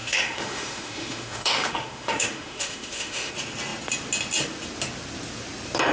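A string of sharp metallic clinks and knocks, a dozen or so, some ringing briefly, the loudest about five and a half seconds in: heat-blued steel parts knocking against a steel rack.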